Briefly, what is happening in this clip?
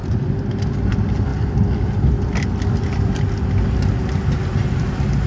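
Car engine running and tyres rolling over a concrete road, heard from inside the car's cabin: a steady low hum with scattered small clicks and knocks.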